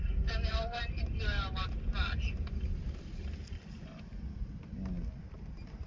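A man talks briefly for the first two seconds or so, over a steady low rumble that continues after he stops.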